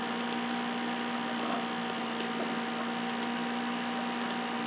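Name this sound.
mains hum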